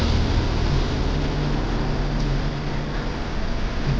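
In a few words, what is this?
bus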